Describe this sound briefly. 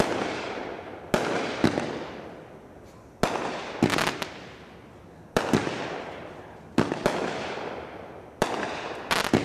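Winda 'All In' 500-gram fireworks cake firing shot after shot.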